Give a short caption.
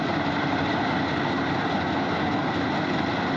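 Kubota combine harvester running steadily while harvesting rice, a continuous, even engine and machinery drone with no change in speed.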